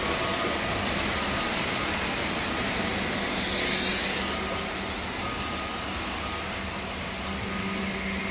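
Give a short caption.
Steady drone of machinery around a parked airliner on the ramp, with a low hum and a thin high whine.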